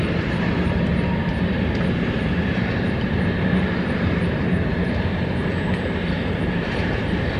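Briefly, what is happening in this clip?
A steady low engine drone over outdoor background noise.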